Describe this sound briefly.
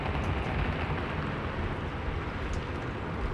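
Steady rain on a sheet-metal roof: a continuous hiss with many sharp ticks of single drops striking the metal.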